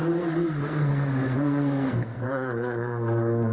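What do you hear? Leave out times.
Rally car engine revving hard out of sight, its pitch dropping and climbing again several times.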